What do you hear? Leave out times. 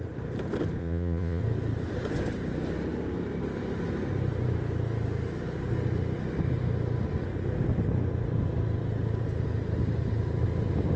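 Motorcycle engine running at a steady cruising speed as it is ridden along a road, with road and wind noise.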